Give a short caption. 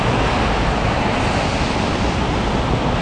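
Steady noise of rain and road traffic on wet city streets: an even hiss without breaks.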